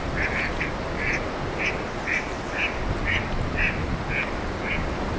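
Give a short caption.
Waterfowl calling.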